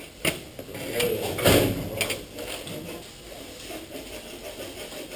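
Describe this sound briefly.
Aluminium sheet-metal parts handled on a workbench: a few knocks and clicks as a clecoed frame is moved and a thin drilled skin panel is laid onto it.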